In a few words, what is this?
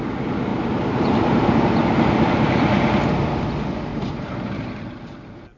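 diesel train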